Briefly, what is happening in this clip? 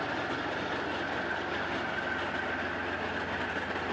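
Soviet T-55 tank's V12 diesel engine idling steadily just after a cold start.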